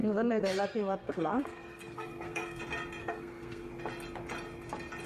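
Whole spices being stirred as they dry-roast in a hot pan: a utensil scrapes and clinks against the pan in scattered, irregular strokes. A voice speaks briefly about half a second in, and a steady low hum runs underneath.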